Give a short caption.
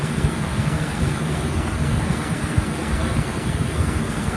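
Room tone: a steady low hum with an even hiss, like a small motor or fan running, with a few faint ticks.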